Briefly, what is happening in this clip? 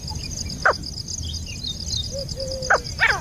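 Grey francolins calling: scattered short, sharp call notes and a few soft low notes over a steady high buzzing background.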